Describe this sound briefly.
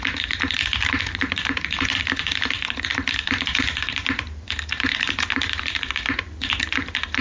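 Continuous fast typing on a custom 60% mechanical keyboard with lubed and filmed Gateron Black Ink V2 linear switches in a top-mounted aluminium plate with no dampening, under GMK keycaps; dense key clacks with a few short pauses.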